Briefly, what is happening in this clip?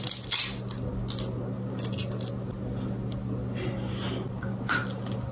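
A plastic candy wrapper crinkling and tearing as it is pulled open.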